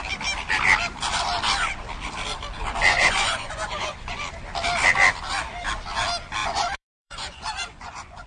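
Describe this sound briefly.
A flock of flamingos calling in a dense chorus of overlapping honks.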